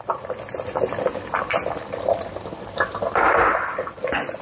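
Thick sambar boiling in an open pressure cooker pot, bubbling with small irregular pops. A wooden spoon stirs through the curry, with one louder swish about three and a half seconds in.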